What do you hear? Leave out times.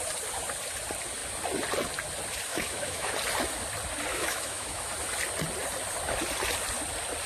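Shallow rain-fed stream running over a sandy gully bed, a steady babble of flowing water.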